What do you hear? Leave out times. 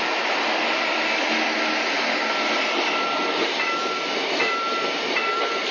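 Freight train passing close by.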